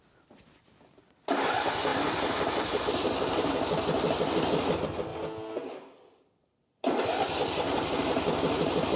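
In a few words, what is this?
lawn mower engine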